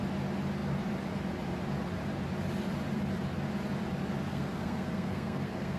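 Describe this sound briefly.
Steady low mechanical hum of room ventilation, unchanging throughout.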